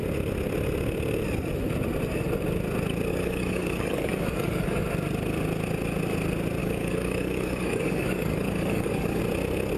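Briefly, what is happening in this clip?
Go-kart engine running at a fairly steady pitch as the kart is driven on snow, heard close up from a camera mounted on the kart.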